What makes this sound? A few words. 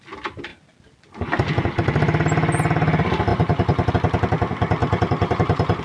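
motorcycle engine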